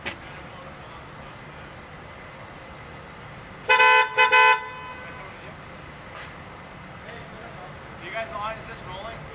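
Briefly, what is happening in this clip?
A vehicle drives past.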